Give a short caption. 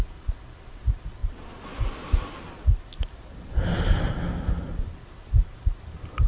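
Slow, deep human breathing.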